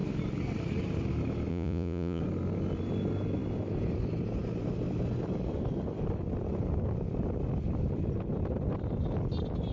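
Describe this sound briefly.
Steady engine and road noise from riding in traffic on a busy street.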